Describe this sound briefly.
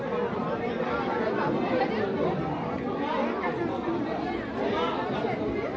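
Crowd chatter: many people talking at once in overlapping, indistinct voices.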